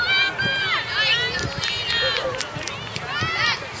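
High-pitched shouts and calls of young girls on a soccer field, with scattered short knocks and taps.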